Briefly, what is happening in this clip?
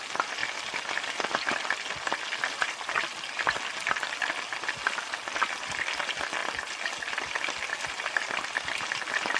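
Hot oil frying in a wok over an open flame: a dense, steady sizzle full of crackles and pops.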